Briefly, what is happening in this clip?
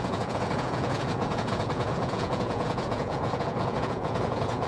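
Roller coaster ride heard from a seat on the moving train: a steady rumble of the train on the track mixed with wind buffeting the microphone.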